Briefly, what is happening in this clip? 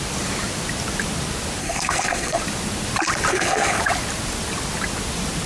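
A retriever splashing in shallow water as it wades.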